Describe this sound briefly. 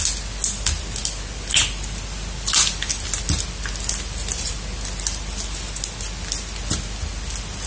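Blue glitter slime and clear slime pressed and kneaded by hand on a glass plate: faint sticky squishes with scattered small pops and clicks.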